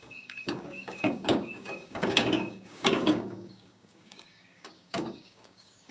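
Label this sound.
grass collector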